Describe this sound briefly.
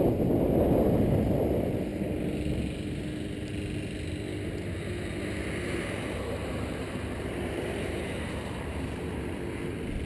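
Wind buffeting a handlebar camera's microphone as a bicycle rides along a cycle path.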